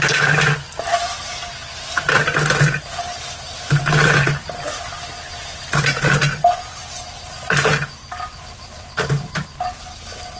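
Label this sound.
spatula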